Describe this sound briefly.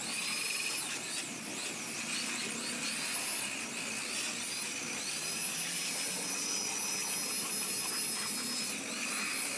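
Handheld electric aspirator blower running continuously, blowing dust out of a desktop computer and its cabinet.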